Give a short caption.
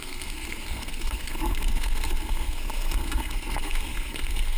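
Mountain bike rolling over a gravel dirt road, heard from a camera on its handlebars: a steady low wind rumble on the microphone and the rattle of the bike over the rough surface, with a few sharper knocks from bumps.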